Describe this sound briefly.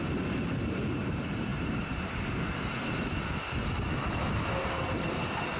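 Boeing 777 airliner landing, with its jet engines whining steadily through touchdown.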